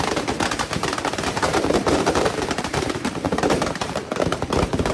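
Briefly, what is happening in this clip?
Firecrackers packed inside a burning Ravan effigy going off in a rapid, continuous crackle of bangs.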